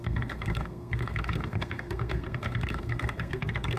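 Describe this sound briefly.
Typing on a KBD75 mechanical keyboard with lubed Gateron Black linear switches and DSA-profile PBT keycaps.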